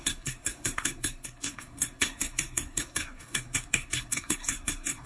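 A fork beating sour cream and eggs in a glass bowl, its tines clicking against the glass in a rapid, even rhythm of about six strokes a second.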